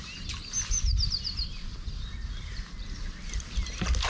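A songbird sings one short phrase of about seven quick, falling high notes about a second in, over a steady low rumble with a dull bump at about the same moment.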